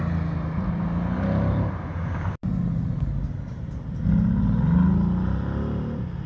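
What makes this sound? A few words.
car engine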